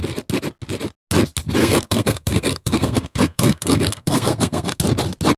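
Marker writing strokes: quick, scratchy scribbling in many short strokes with brief gaps, cutting off suddenly near the end.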